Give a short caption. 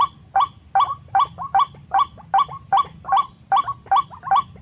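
Watercock calls.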